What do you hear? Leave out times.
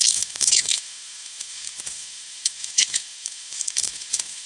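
Scattered light clicks, taps and rustles from hands working on the underside of a turntable: handling wires, touching a meter probe to the metal chassis, and crinkling plastic parts bags.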